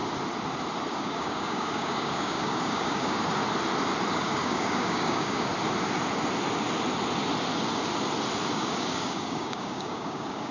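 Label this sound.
ocean surf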